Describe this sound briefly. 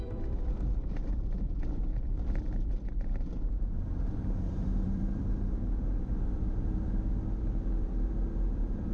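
A Toyota Land Cruiser 4x4 driving off-road, heard as a loud, steady low rumble of engine and tyres.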